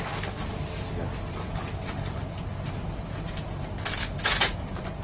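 Rustling and crinkling of a respirator fit-test hood being handled and adjusted at the neck, with one louder crinkle about four and a half seconds in, over a steady low hum.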